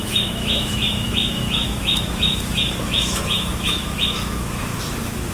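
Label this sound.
bird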